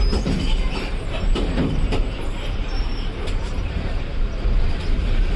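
Cabin sound of a moving KSRTC bus: the engine runs with a heavy low rumble under steady road noise, with a few short knocks and rattles.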